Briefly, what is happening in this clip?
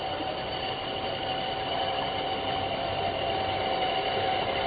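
Electric motors and gearboxes of scale RC crawlers whining steadily as they drive through shallow water, the whine growing slowly louder over a rushing noise.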